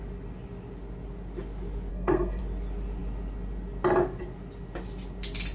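Two short dull knocks about two seconds apart, then a quick run of light, sharp clicks and clinks near the end, over a faint steady low hum.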